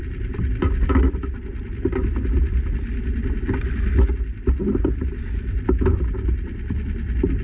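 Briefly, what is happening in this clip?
Wind rumbling on the microphone of a small skiff at sea, with scattered knocks and splashes as a hooked yellowtail thrashes at the surface beside the hull.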